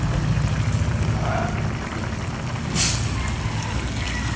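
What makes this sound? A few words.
vehicle engine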